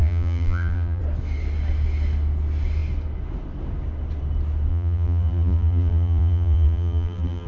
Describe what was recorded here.
On hollydays, visiting Dublin, Waiting for the "dart". Howth Direction ! Recording Gear : 2 primo EM172 + Mixpre 6 (AB), Headphones required.